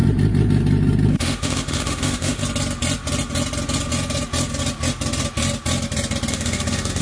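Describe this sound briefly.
Turbocharged Honda four-cylinder engines idling with locked VTEC, the high-lift cam profile engaged even at idle. The first engine runs with a steady, loud idle.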